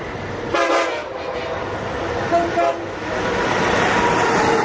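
Amtrak Acela Express high-speed trainset's horn sounding a multi-note chord: one longer blast about half a second in, then two short toots. After that comes the rising rush of the train passing at speed.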